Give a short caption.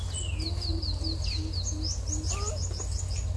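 Wild birds calling.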